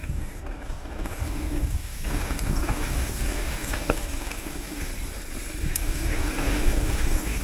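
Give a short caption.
Hardtail mountain bike descending a dirt and gravel trail: a steady rush of wind on the microphone and tyres rolling over the ground, with the bike rattling and clicking over bumps.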